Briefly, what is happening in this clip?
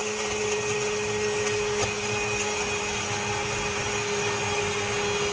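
BlendJet 2 portable rechargeable blender switched on by its button and running steadily as it blends milk and ice, with a constant hum under its whir.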